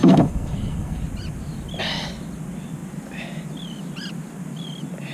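Two sharp knocks on a fishing kayak as a freshly caught king mackerel is handled and lifted, followed by a few breathy puffs and short, faint high chirps.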